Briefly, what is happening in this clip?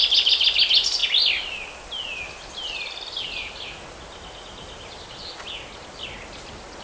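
Songbirds singing: short downward chirps, often in quick runs of two or three.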